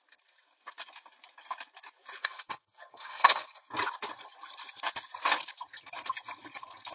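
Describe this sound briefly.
Tap water running into a stainless-steel sink in three stretches while cups and dishes are rinsed under it, with clinks and knocks of crockery being handled in between.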